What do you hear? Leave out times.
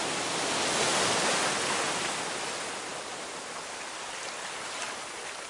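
Ocean waves surging and receding.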